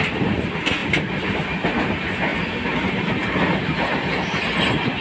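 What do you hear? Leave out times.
Passenger train running at speed, heard from inside the coach by an open doorway: a steady rumble and rush of wheels on the track, with repeated clicks over the rail joints.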